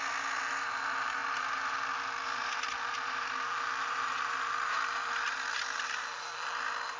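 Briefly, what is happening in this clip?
LEGO table saw driven by a half-horsepower motor, running steadily while its blade scrapes through a thick sheet of plastic folder.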